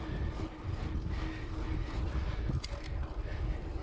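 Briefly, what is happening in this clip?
Wind buffeting the microphone of a handlebar-mounted action camera on a road bike, a rumbling, gusty noise.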